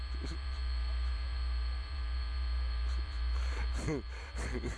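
Dirt bike engine idling steadily, heard through the helmet camera as a loud, even low hum with steady tones above it. Faint voices come in about four seconds in.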